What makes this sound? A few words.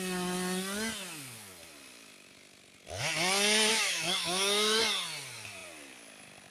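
chainsaw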